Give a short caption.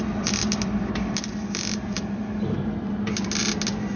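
Metalwork on a car's sheet-steel floor pan: clicks and taps over a steady low hum.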